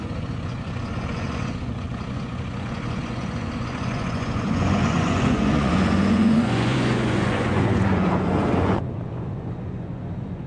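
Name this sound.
fire engine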